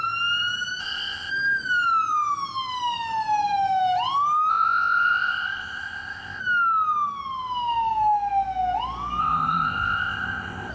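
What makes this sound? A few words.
siren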